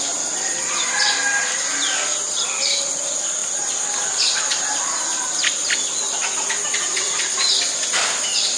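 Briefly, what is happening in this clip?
Sparrows chirping and twittering in short scattered calls over a steady high-pitched insect drone.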